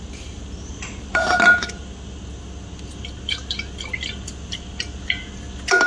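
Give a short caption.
A green tumbler of iced coffee with milk being handled while the coffee is stirred.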